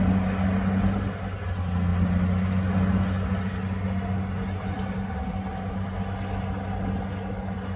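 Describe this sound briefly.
A heavy diesel engine on a Komatsu D58P bulldozer runs steadily under load as the dozer pushes soil, a low, steady hum.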